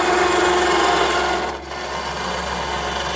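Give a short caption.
12-volt electric winch on a truck-mounted crane running under load, a steady motor whine.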